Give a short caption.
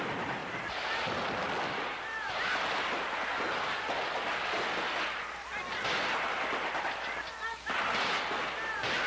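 Battle sound on an old film soundtrack: dense, unbroken gunfire mixed with explosions, with no let-up.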